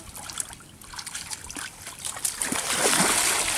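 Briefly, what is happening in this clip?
Shallow muddy water sloshing and trickling as a woven bamboo basket is scooped through a flooded rice paddy and lifted, water draining out through its weave.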